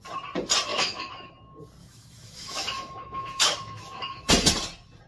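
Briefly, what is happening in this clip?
Loaded barbell with bumper plates during squat cleans.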